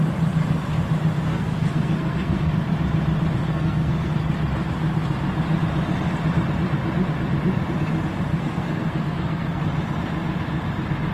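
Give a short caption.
SM30 shunting diesel locomotive's engine running steadily as it hauls an electric locomotive along the depot track. The hum slowly fades as the pair moves away.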